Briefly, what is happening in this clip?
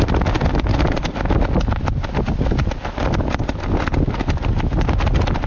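Strong gusty storm wind buffeting the microphone, a loud low rumble that rises and falls with each gust.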